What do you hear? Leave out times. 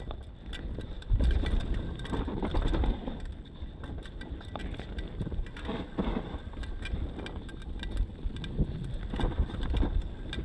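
Wind rushing over the action camera's microphone and tyres rumbling on a dirt trail as a YT Tues downhill mountain bike descends, with frequent rattles and knocks from the bike over rough ground.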